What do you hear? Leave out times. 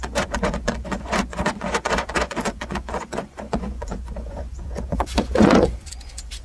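Scattered metallic clicks, clinks and knocks of a hand tool and cable hardware as a red positive cable is fitted to a battery terminal and tightened down.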